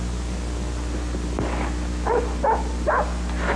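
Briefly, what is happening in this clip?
A dog barking in short single barks.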